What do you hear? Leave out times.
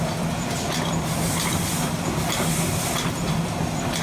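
Book-binding machinery running: a steady mechanical hum under a fast, irregular clatter of clicks.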